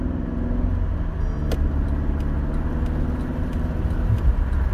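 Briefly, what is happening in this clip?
Mercedes car heard from inside the cabin, accelerating.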